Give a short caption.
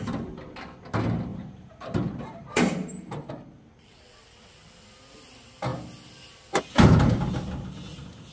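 Irregular metal knocks and clanks from the steel tailgate of a small dump truck as it is swung shut and latched.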